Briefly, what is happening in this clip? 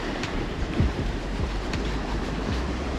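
Wind rumbling on the microphone over shallow water washing at the shoreline.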